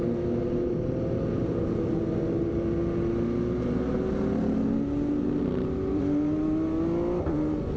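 Sport motorcycle engine running at road speed with wind rush, its note slowly sinking in pitch, stepping down about four and a half seconds in and jumping briefly near the end.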